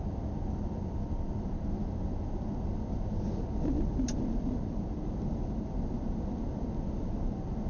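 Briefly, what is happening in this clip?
Car driving in city traffic, heard from inside the cabin: a steady low engine and road rumble.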